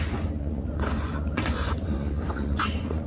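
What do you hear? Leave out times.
A person chewing and crunching food close to the microphone, with irregular short crisp clicks of biting and mouth sounds.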